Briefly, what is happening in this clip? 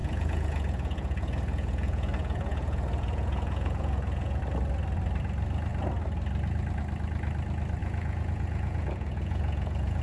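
Kubota L245H tractor's two-cylinder diesel engine idling steadily.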